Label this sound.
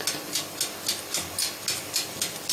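ticking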